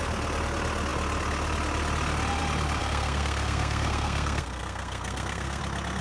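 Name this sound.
backhoe engine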